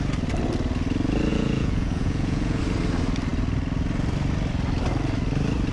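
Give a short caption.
KTM 350 Six Days four-stroke single-cylinder dirt bike engine running under changing throttle, its pitch rising and falling again and again as the rider accelerates and eases off, heard from the rider's helmet.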